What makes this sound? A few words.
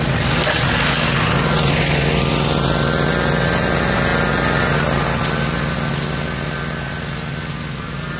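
engine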